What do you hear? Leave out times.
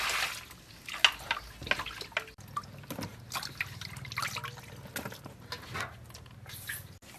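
Tire track eels being scrubbed and rinsed by hand in a stainless steel bowl: wet rubbing and splashing with irregular knocks of fish and hands against the metal.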